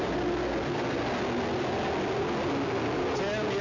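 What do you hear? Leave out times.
A field of IMCA Dirt Modified race cars with V8 engines running at racing speed on a dirt oval. The engine noise is steady and dense, its pitch wavering up and down as the cars go through the turns.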